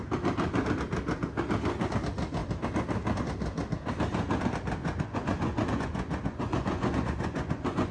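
Steel wheels of a loaded Norfolk Southern coal train's cars clattering over the switches and rail joints: a loud, continuous run of fast metallic clacks.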